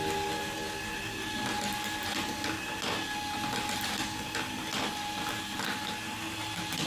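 Small battery-powered motor and gears of a Marbelocity Archimedes Screw marble-run kit running with a steady whine, as the helix screw lifts marbles. From about one and a half seconds in, irregular sharp clicks of marbles dropping and knocking into the plastic funnel and wooden track.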